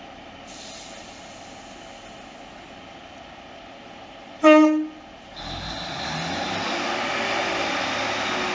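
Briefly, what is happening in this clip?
BREL Class 150/2 diesel multiple unit idling at the platform.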